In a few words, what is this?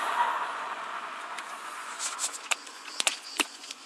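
blower fan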